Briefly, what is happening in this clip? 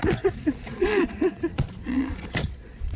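A grub hoe and a steel digging bar striking dry earth.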